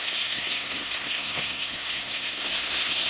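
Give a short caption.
Marinated chicken pieces frying in hot oil in an aluminium kadai: a steady sizzling hiss with small crackles.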